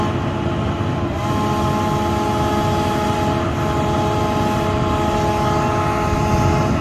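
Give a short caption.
Recycling truck's engine held at raised revs to drive its grapple crane's hydraulics, a steady whine.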